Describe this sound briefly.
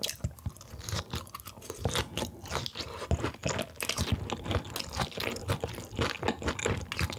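Close-miked chewing and crunching of grilled mullet stomach and grilled vegetables: wet, crunchy bites and chews, repeating irregularly and quickly.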